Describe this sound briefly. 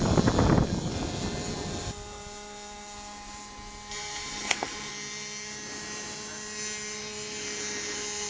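Distant RC model autogyro's motor and propeller buzzing steadily in flight, with a few faint overtones above the main hum.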